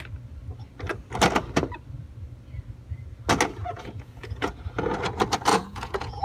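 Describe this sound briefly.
Irregular clicks, knocks and plastic rattling of a VHS cassette being handled and loaded into a VCR.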